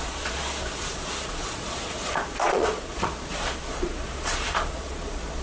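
A few light clacks and knocks of things handled at a whiteboard, the loudest cluster about two and a half seconds in and a smaller one about two seconds later, over low room hiss.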